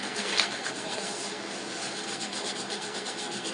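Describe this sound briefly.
Coloured pencil scratching on paper in steady back-and-forth shading strokes, faint.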